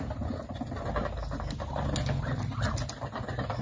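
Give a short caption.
Flock of Muscovy ducks, ducklings and chickens feeding at basins of grain: many quick pecking clicks and rattles of grain.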